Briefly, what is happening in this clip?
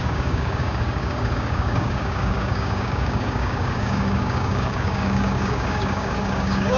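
Street traffic ambience: car and bus engines running in slow traffic with a steady low hum, and indistinct chatter of passers-by.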